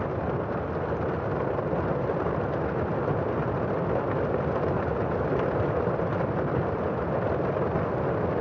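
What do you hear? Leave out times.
Heavy rain heard from inside a building.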